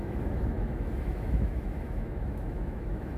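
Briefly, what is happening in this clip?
Car engine and tyre noise heard from inside the cabin while driving.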